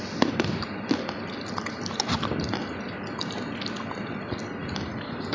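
Dry roasted clay crunching as it is bitten and chewed: irregular crisp cracks and crackles, a few louder snaps standing out.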